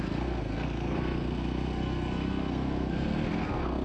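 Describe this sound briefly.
Dirt bike engine running while riding, its revs rising and falling with the throttle.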